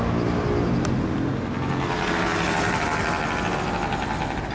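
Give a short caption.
Outdoor street ambience: road traffic.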